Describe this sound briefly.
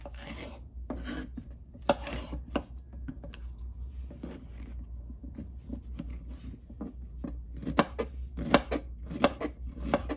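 Kitchen knife chopping nopal cactus paddles into strips on a plastic cutting board.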